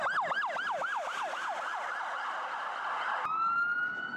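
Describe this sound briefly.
Emergency vehicle sirens in succession.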